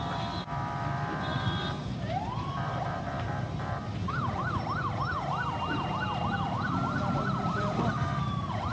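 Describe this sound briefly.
Several emergency-vehicle sirens sounding at once.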